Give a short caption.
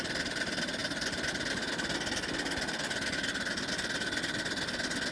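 Ride-on live-steam miniature locomotive running along its track, heard from the cab.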